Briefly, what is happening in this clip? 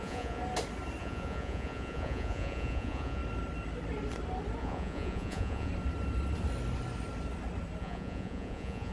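Cabin noise inside a Linkker LM312 battery-electric bus on the move: a steady road and tyre rumble under a thin, constant high tone.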